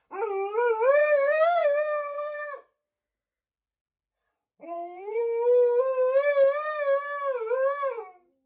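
Alaskan malamute howling: two long howls with a silent pause between, each sliding up in pitch at the start, then holding and wavering before dropping off at the end, the second longer than the first.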